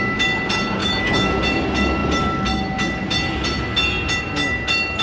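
Old Kolkata tram in motion, heard inside the car: rapid, evenly spaced metallic clicks, about four a second, with several steady high ringing tones held through them over a low rumble.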